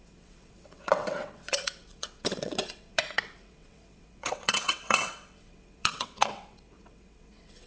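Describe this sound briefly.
Kitchen clatter of espresso-making: a DeLonghi espresso machine's metal portafilter, a coffee tin and cups knocked and clinked as they are handled and set down.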